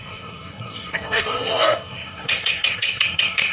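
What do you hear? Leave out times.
A pet parakeet calling: one rising call.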